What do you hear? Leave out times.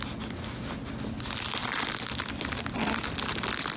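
A pug puppy chewing and mouthing a plush toy, with irregular short crackles from the toy.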